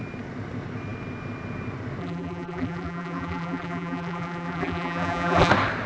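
A car passing close by at speed, its noise swelling to a peak about five and a half seconds in and then fading. Under it runs the steady sound of a narrow-gauge diesel locomotive.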